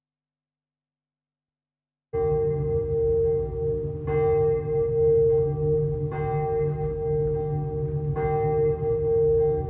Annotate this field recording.
sound of church bell and washing resonated in metal container. Sony MS mic, Dat recorder